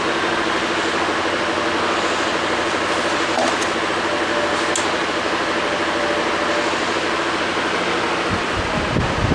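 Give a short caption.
Electric fan running steadily with a constant hum.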